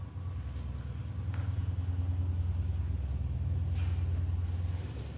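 A steady low rumble that swells about a second in and eases off near the end, with a few faint clicks.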